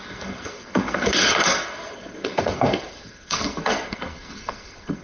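A soldering station and its iron being handled and set down on a workbench among tools: several separate knocks and clatters spread over a few seconds, the loudest about one and a half seconds in.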